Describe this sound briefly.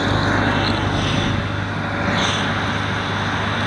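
An engine running steadily at idle, a low even hum.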